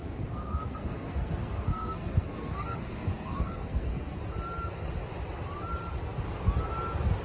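Wind buffeting the microphone with a low, gusty rumble, and behind it a run of short high chirps, some rising and some falling in pitch, about one a second.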